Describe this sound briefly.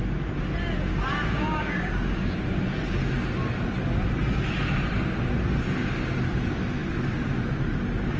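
Car driving in traffic: steady low road and engine rumble.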